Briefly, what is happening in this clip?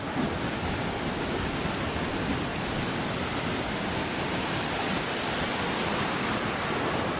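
Ocean surf breaking and washing in over a shallow sandy beach, a steady rush.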